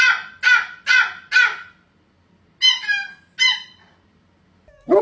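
Puppy giving a quick run of short yips, each falling in pitch, about two a second. After a pause come two higher, thinner cries and then a louder yelp near the end.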